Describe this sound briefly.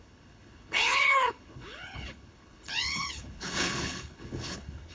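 A kitten mewing: about five short, high mews, each rising and falling in pitch.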